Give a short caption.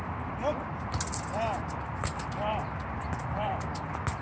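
Soccer balls being kicked and bouncing on a hard outdoor court: scattered sharp thuds over a steady low rumble, with voices faintly in the background.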